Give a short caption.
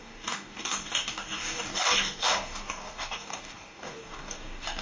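Light metallic clinks and taps of a chrome sink drain strainer and its centre screw against the ceramic basin as the strainer is seated in the drain hole and the screw is started by hand.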